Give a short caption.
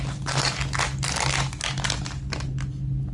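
Clear plastic jewellery bag crinkling as it is handled.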